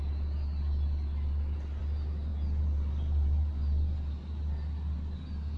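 A steady low rumble that swells and dips, with a few faint high chirps above it.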